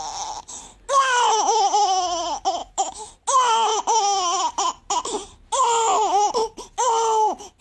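Newborn baby crying: a long wail that breaks off about half a second in, then a string of shorter, wavering wails broken by short gasps for breath.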